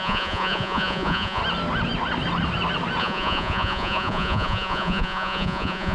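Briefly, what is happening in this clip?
A colony of seabirds calling.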